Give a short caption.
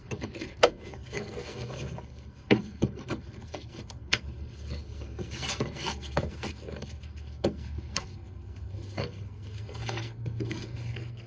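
Screwdriver tip scraping and chipping brittle old coating off a car's steel floor pan.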